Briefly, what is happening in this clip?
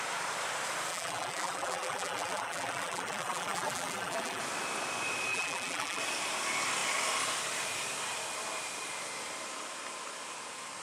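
Steady outdoor hiss of forest ambience.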